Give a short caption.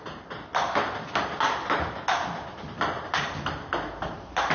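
A long table tennis rally.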